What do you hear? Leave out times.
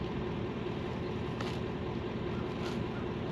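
Pickup truck engine idling steadily, with scattered light clicks over it.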